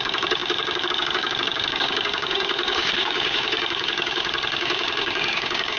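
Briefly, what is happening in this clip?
Wilesco D10 toy steam engine running fast: a rapid, steady chuffing and rattling with a steady hiss, with no organ tune playing.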